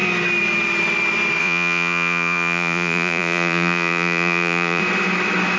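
Carving chainsaw running at steady high revs as it cuts into a log to rough out a carving. The revs start to fall right at the end.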